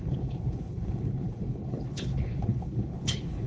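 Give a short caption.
A person drinking a carbonated sparkling drink from a plastic bottle: scattered soft gulping and mouth clicks over a low steady hum.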